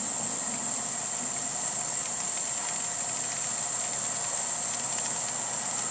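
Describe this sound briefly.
Crickets trilling steadily and without break, over a faint steady hum.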